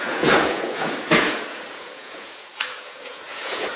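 A few soft scuffs about a second apart and one short light click near the end, the noise of a person moving about and handling things in a small room.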